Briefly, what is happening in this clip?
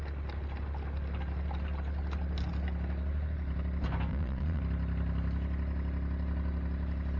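Cat mini excavator's diesel engine running steadily, with scattered clanks and rattles.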